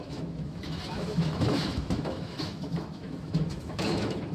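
Cattle hooves knocking irregularly on a slatted livestock ramp as the animals walk down it, over a steady background din, with louder clattering bursts about two seconds in and again near the end.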